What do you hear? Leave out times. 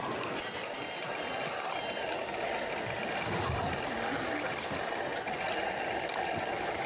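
Porcupine rattling its raised quills as a warning: a dense, steady dry rattle, with a thin steady high tone above it.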